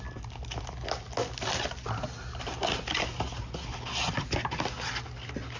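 Cardboard trading-card blaster box being opened by hand, with tearing and crinkling of cardboard and scattered taps and knocks. The loudest knock comes about two and a half seconds in.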